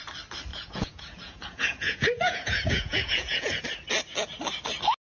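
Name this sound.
laughter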